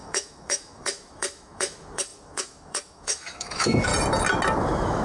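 About ten sharp hammer blows, roughly three a second, driving a seized piston out of the bore of a corroded Chevy 305 cast-iron block. A metallic clatter follows as the piston and connecting rod come loose.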